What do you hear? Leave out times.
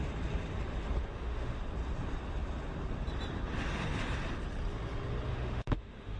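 Motor scooter riding along a road, its small engine running under steady wind and traffic noise, with the engine pitch rising and falling.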